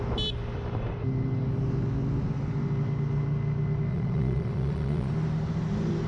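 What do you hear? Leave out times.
Motorcycle engine running steadily at cruising speed over wind and road noise.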